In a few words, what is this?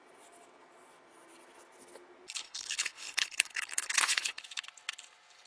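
scissors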